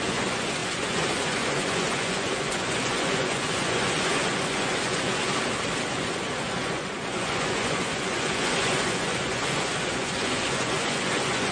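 Steady rain falling, a dense even hiss that dips slightly about six and a half seconds in.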